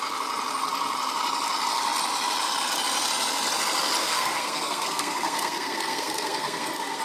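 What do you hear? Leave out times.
Radio-controlled model MAN military truck running, its sound module playing a steady truck diesel engine drone with hardly any bass.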